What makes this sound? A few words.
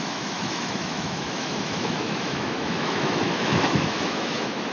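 ocean waves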